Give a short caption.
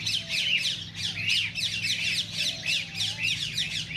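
A flock of aviary birds calling all at once: a dense chatter of short, overlapping squawks and chirps. A steady low hum runs underneath.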